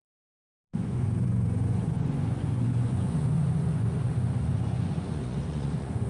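Steady low, engine-like rumble of a motor vehicle running nearby, starting abruptly about a second in, with a faint steady high hiss above it.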